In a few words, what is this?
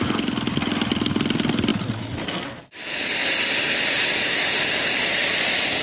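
model jet engine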